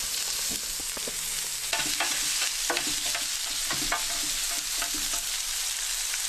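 Zucchini and yellow squash sizzling in hot oil on a Blackstone flat-top griddle, a steady frying hiss. Metal tongs click and clink against the steel surface several times as the spears are laid down.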